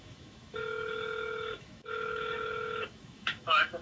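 Telephone ringing tone heard through a phone's loudspeaker: two steady rings of about a second each, the outgoing call ringing through after a menu choice, with a voice coming on near the end.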